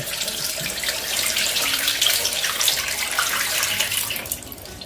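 Water poured from a plastic bowl into a kitchen sink, splashing onto a plastic tray in the basin: the liquid being decanted off settled potato starch. The pour thins to a trickle and fades near the end.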